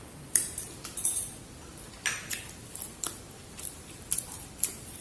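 Close-up eating sounds: a couple of sharp wet smacks at the start as fingers are sucked clean, then scattered soft clicks and smacks of chewing with the mouth closed.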